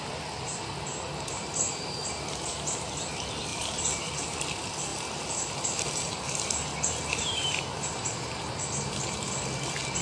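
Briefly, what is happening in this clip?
Garden hose spray nozzle spraying water in a steady hiss onto a skinned rabbit carcass and tree bark.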